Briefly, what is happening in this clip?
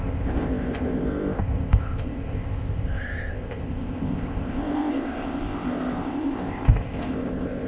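BMW E36 320i race car's 2.0-litre straight-six pulling hard, heard from inside the cockpit: the engine note climbs steadily under full throttle and drops sharply at each gear change.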